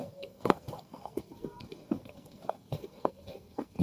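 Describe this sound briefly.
Close-up chewing and crunching of a mouthful of clay, with sharp crunches and wet mouth clicks and smacks.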